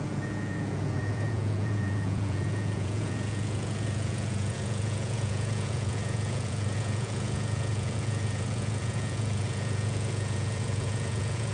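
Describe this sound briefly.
2005 Ford Escape's 2.3-litre DOHC 16-valve four-cylinder petrol engine idling steadily under an open bonnet.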